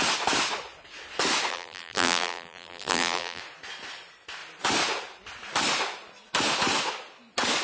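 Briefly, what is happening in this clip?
A pistol is fired rapidly over and over: about thirty sharp cracks, mostly in quick pairs with short gaps between groups.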